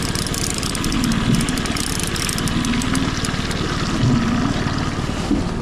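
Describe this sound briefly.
Small boat engine ticking over at trolling speed, a steady low hum under wind and lapping water.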